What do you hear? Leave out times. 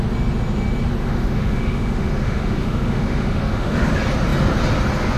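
Heavy truck engine and road noise while driving.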